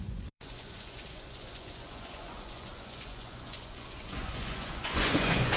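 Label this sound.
water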